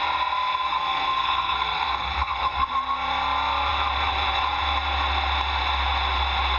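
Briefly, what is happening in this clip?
USAR Pro Cup stock car's V8 engine at racing speed, heard from inside the cockpit, its pitch slowly rising and falling as the car laps the short oval.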